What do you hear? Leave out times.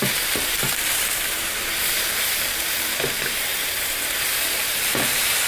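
Chicken, bean sprouts and green pepper strips sizzling in a hot frying pan as they are tossed with a wooden spatula, cooking until the vegetables just wilt. A few light knocks of the spatula against the pan come now and then over the steady hiss.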